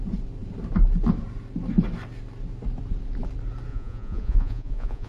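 Sheet of paper rustling and crinkling in short crackles as it is folded and creased by hand, over a steady low hum.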